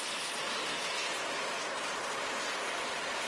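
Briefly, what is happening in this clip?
Oxy-fuel cutting torch burning with a neutral flame, a steady loud hiss, as it heats aluminum for welding.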